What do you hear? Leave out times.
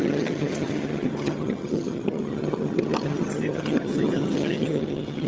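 Many firecrackers going off at once, a continuous crackle of small sharp bangs over a steady din.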